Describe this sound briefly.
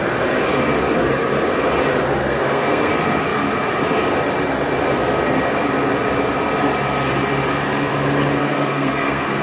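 Dyson stick vacuum running steadily as it is pushed over rugs: a rushing hiss of air with a high motor whine.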